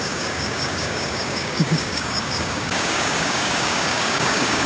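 An insect chirping in a steady rhythm of short, high pulses, about three to four a second, which stops about two and a half seconds in. A brief low double sound comes near the middle, and a broad, even hiss grows louder just after the chirping stops.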